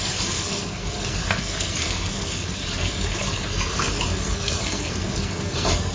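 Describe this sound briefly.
Kitchen tap running into the sink as hands are washed under the stream, with a few small knocks.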